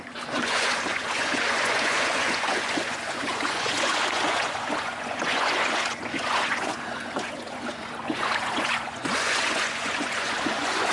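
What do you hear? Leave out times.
Sea water splashing and lapping against a plastic kayak's hull, an uneven wash of small splashes that swells and fades.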